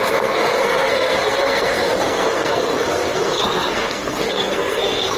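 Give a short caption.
Child's battery-powered ride-on toy Jeep driving across a lawn.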